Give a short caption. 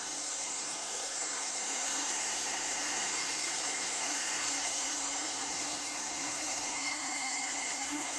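Electric heat gun running steadily, its blower making a rush of air with a steady hum, as it blows hot air onto a plastic chair joint to soften the plastic for a repair.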